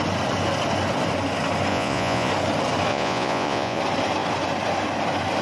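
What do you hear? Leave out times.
Crawler-track rice combine harvester running steadily as it cuts standing rice: a continuous engine and machinery drone.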